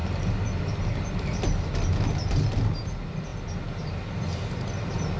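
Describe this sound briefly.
Amusement-park monorail ride car running along its elevated track, heard from on board: a steady low rumble with scattered light clicks.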